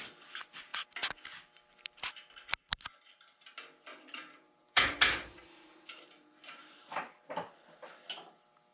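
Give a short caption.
Irregular metal clicks, clanks and knocks of hand tools and bandsaw parts being handled and bolted back on.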